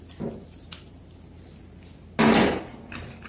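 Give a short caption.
Items knocking down onto a stainless steel worktop, among them a chef's knife being laid down: five sharp knocks.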